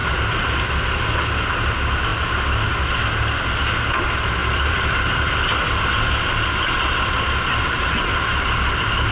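Steady low rumble of a fishing head boat's engine with water washing along the hull, and two sharp clicks, one about four seconds in and one near the end.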